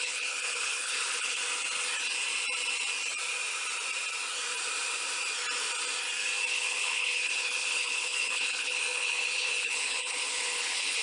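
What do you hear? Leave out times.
Revlon brush blow dryer running steadily: a constant rush of air with a steady motor whine.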